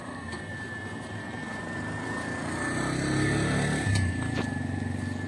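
A motor vehicle engine passing close by, growing louder to a peak about three and a half seconds in and then easing off.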